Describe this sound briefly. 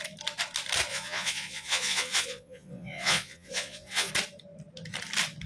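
Plastic 3x3 Rubik's cube being turned rapidly by hand: bursts of quick plastic clicks and rattles as the layers rotate, with a few short pauses.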